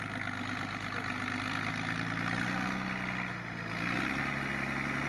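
Off-road truck's engine running steadily at low revs, cutting in abruptly just after the start; its pitch rises slightly and drops back a little past halfway.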